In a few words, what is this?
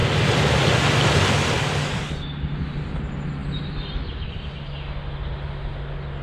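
bird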